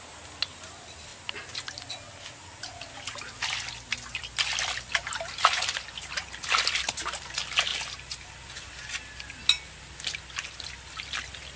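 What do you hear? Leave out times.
Water splashing, dripping and trickling as hands wash tomatoes in an aluminium pot of stream water.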